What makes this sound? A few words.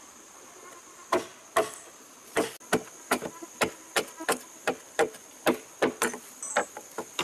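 knife chopping bamboo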